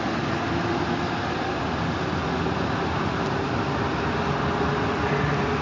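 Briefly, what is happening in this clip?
Alstom NS-93 rubber-tyred metro train accelerating, heard from its cab: steady running noise under a traction-motor whine that climbs slowly in pitch as the train gathers speed.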